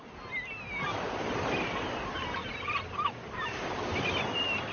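Ocean surf washing steadily, fading in over the first second, with short bird calls scattered over it.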